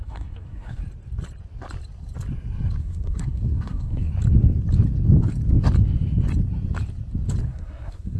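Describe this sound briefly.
Footsteps on dry grass and stony ground, a steady run of short crunching steps, over a low, gusting rumble of wind on the microphone.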